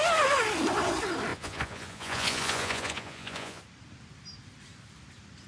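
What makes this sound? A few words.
tent fabric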